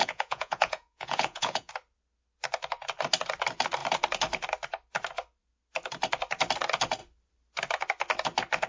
Typing sounds: PC-1600 XT keyboard
Typing test of a PC-1600 keyboard. Switches are (probably) Mitsumi KCM. I have done my best to eliminate the sound of the stabilizer wires but the space bar is difficult and I haven't been able to silence it.
keyboard, keystroke, mechanical, type, typing, vintage